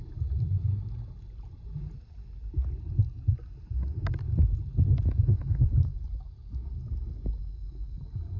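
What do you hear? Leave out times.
Muffled underwater rumble and sloshing of water moving around a submerged camera, rising and falling in surges as the snorkeler swims, with scattered sharp clicks.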